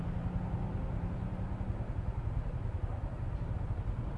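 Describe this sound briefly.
Yamaha scooter engine idling with a low, steady drone while stopped in a queue.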